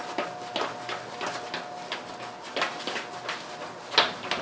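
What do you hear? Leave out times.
A dancer's sneakers stepping, stamping and scuffing on a hard storage-room floor.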